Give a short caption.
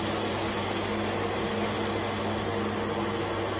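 Manual lathe running under power with its tool cutting a spinning workpiece.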